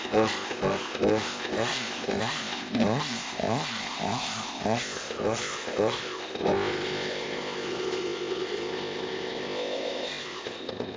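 Husqvarna 562 XP two-stroke chainsaw, freshly started, blipped up and down about twice a second. About six and a half seconds in the throttle is held open at high revs, then released about ten seconds in, and the engine drops back to idle.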